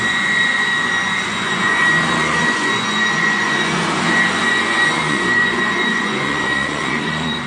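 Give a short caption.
Upright vacuum cleaner running steadily while it is pushed over carpet for pre-vacuuming: a high, even motor whine over a lower rumble that shifts with the strokes.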